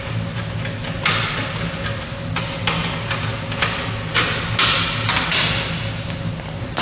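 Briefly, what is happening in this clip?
Irregular clicks and taps of hand tools and plastic fasteners as screws are taken out of a car's plastic front bumper cover.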